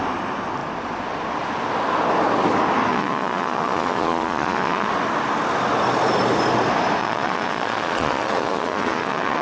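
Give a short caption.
Road traffic: several cars passing close by one after another, each a rise and fall of tyre and engine noise.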